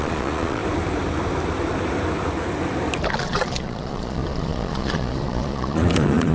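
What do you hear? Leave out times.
Steady rush of flowing river water mixed with wind on the microphone, with a few small splashes as a rainbow trout is let go by hand at the water's edge.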